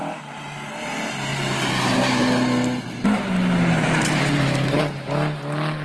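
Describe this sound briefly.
Historic rally car engine revving hard on a gravel forest stage. Its pitch climbs and drops again and again as it changes gear and lifts off.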